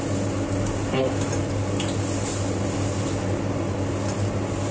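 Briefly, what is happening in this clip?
Kitchenware clinking and knocking.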